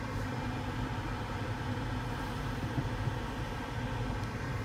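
Steady rush of air over the canopy inside a Duo Discus two-seat glider's cockpit, gliding unpowered with no engine running.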